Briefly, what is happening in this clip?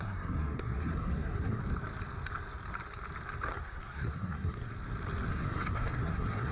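Mountain bike riding over a dirt forest trail: steady tyre rumble with scattered knocks and rattles from the bike over bumps, and wind buffeting the microphone.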